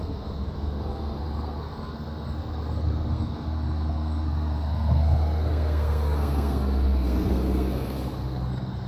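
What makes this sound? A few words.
vehicle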